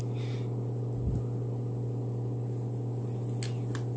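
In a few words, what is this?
hum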